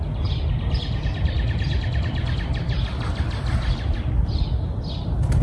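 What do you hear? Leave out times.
Several birds singing and chirping: many short high chirps and a couple of rapid trills, over a steady low rumble.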